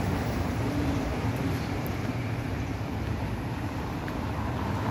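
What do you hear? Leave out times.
Wind blowing across the microphone, a steady low rumble over outdoor ambience.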